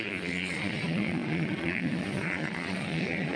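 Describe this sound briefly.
Motocross dirt bike engines racing along a dirt track, a continuous loud buzz whose pitch rises and falls as the riders rev through the course.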